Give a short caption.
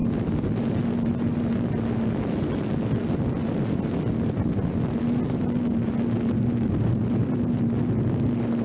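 Electric motor and propeller of an FPV model aircraft heard through its onboard camera: a steady drone whose pitch wavers slightly with throttle, under heavy wind rush on the microphone.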